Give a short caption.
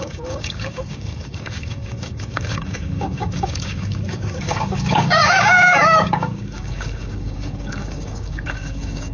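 A small brush scrubbing model-car parts in a basin of soapy water.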